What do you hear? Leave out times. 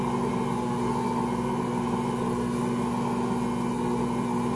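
Ankarsrum kitchen mixer running steadily with a constant hum, its motor turning the bowl as the roller kneads a large batch of bread dough.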